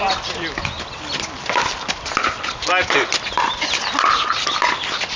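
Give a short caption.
Pickleball paddles hitting a hard plastic ball during a rally: a long run of sharp pops at irregular intervals.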